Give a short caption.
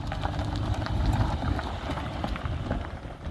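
Silver Peugeot 405 sedan driving over a stony dirt track: a low engine and tyre rumble with stones crackling and popping under the tyres.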